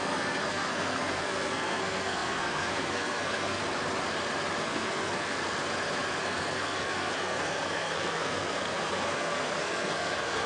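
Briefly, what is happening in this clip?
John Deere 5320 tractor's four-cylinder diesel running steadily under load, together with the PTO-driven John Deere 270 disc mower cutting grass, heard from the driver's seat.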